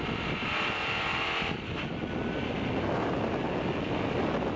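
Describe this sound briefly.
Race car engine heard from inside the cockpit at racing speed on a wet track, loud and steady over a constant hiss.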